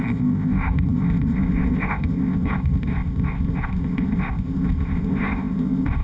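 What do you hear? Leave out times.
Motorboat running at speed: a steady engine drone with wind and water rushing past, and irregular short knocks as the hull meets the chop.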